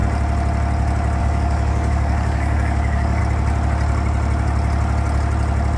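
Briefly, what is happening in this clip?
Diesel engine of a wooden abra water taxi running steadily under way: a constant low drone with a thin steady whine above it.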